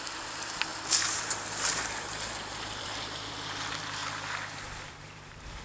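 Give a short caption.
Ford Mustang GT's V8 engine running at a steady note as the car drives past, with wind buffeting the microphone.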